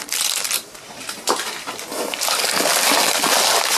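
Plastic film wrapping on packs of fireworks crinkling as they are handled and lifted out of a cardboard box, with a few light knocks. The crinkling pauses briefly about a second in, then grows denser near the end.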